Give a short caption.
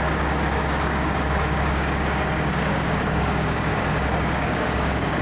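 Cummins diesel engine of a 1958 Chevrolet 3800 truck running steadily as the truck rolls slowly along at parade pace.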